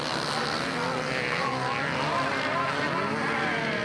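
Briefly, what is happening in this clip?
Several motocross bikes racing on a dirt track, their engines revving up and down as they pass.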